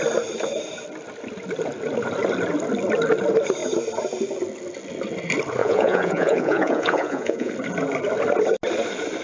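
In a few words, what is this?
scuba bubbles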